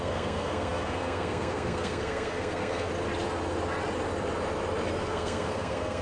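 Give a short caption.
Alishan Forest Railway train running slowly on the track, heard from its open end platform: a steady low rumble from the train, with scattered sharp clicks of the wheels over rail joints.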